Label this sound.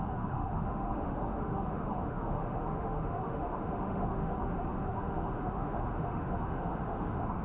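siren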